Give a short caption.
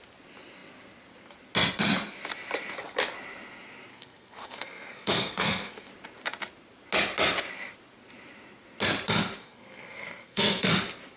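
Hammer striking the handle of a wide carpet chisel, driving its blade into the carpet edge where it meets tile.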